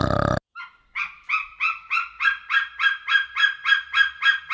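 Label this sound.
animal calls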